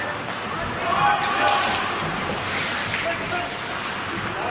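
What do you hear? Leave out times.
Ice hockey play in an indoor rink: sharp clacks of sticks and puck.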